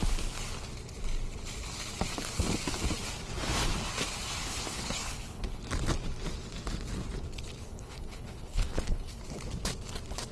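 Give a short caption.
Hands crumbling and crushing clumps of reformed gym chalk and charcoal packed with round confetti: continuous gritty crackling and crinkling with frequent sharp crunches.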